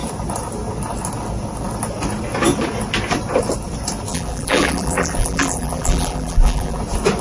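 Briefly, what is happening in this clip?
Off-camera kitchen handling.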